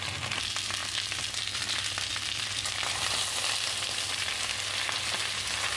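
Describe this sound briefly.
Sliced raw potatoes sizzling steadily as they fry in oil in a frying pan, turned now and then with a plastic slotted spatula.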